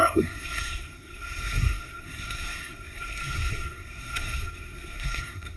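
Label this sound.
skis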